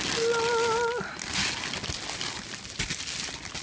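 Clear plastic wrapping and bubble wrap crinkling with a few sharp crackles as plastic gashapon capsules are handled. A person hums one short, wavering note about half a second in.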